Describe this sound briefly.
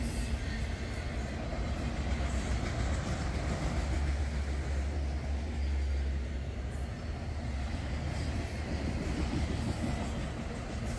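Freight train of autorack cars rolling past at close range, with a continuous rumble of wheels on the rails.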